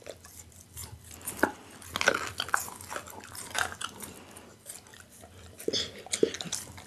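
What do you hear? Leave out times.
Pit bull biting and chewing a piece of raw beef tail held out by hand, close to the microphone.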